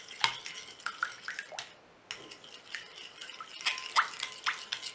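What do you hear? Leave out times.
Metal spoon stirring a milky liquid in a glass bowl.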